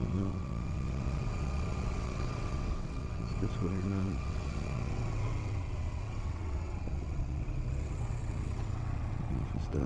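Honda Rebel 250's air-cooled parallel-twin engine running at low, steady revs in stop-and-go traffic, heard through a microphone inside the rider's helmet.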